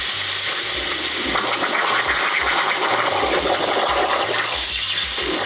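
ShopSabre CNC plasma torch cutting quarter-inch copper plate: a steady, loud hiss of the plasma arc and its air.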